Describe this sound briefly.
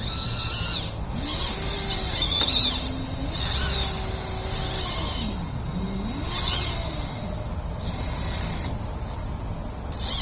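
Minn Kota 40 lb thrust trolling motor running with its propeller in the air under a remote ESC throttle, its pitch rising and falling several times as it speeds up and slows down. Short high-pitched chirping sounds come and go over it.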